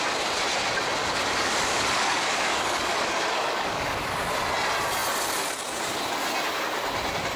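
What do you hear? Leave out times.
Freight train cars rolling past at speed close by: a steady rumble and clatter of steel wheels on the rails.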